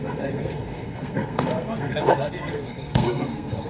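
A volleyball struck by players' hands three times: sharp slaps about a second and a half apart and then under a second apart, the second one the loudest, over faint chatter.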